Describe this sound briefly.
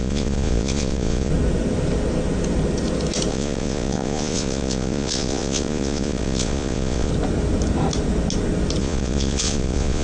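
Light clicks and ticks of a Synology DS416's plastic tool-less drive tray being clipped onto a WD Red hard drive and handled, scattered irregularly.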